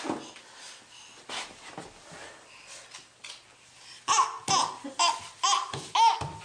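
A baby babbling and laughing: quiet at first, then about halfway through a quick run of short, high-pitched squealing bursts of laughter.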